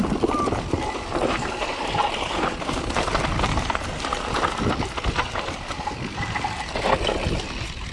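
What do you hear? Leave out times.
Mountain bike being ridden on a dirt trail: wind rushing over the action-camera microphone in gusts, with tyre noise and the bike's rattles and clicks over the bumps.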